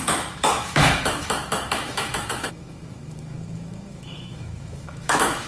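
Table tennis rally: the celluloid-type plastic ball clicking off bats and table in quick succession. The clicks stop about two and a half seconds in as the point ends, and start again about five seconds in with the next rally.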